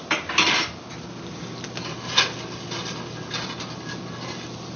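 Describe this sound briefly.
A metal fork scraping and clinking against a skillet while breaking up fried eggs: a few separate clicks and short scrapes.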